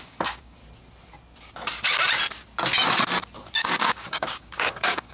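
Irregular clattering and scraping of a wooden block and metal drill bits being handled and fitted into a drill bit organizer, in a run of short bursts from about two seconds in.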